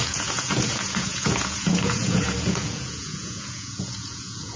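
Small batch of puffed crackers frying in a pan of hot oil: a steady sizzle with a few sharp clicks of the wire skimmer against the pan. The sizzle grows quieter after about three seconds as the batch is lifted out of the oil on the skimmer.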